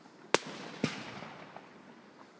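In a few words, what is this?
fireworks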